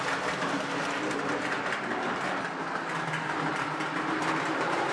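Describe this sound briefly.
Lionel O gauge model train running steadily on FasTrack, with a dense clicking of wheels over the track.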